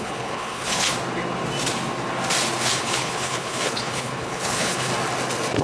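Thin plastic produce bag crinkling in short bursts as carrots are put into it, with a louder thump near the end, over a faint steady hum.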